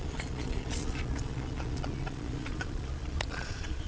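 Steady road and engine rumble inside a moving van's cab while driving, with a few light clicks and rattles scattered through it.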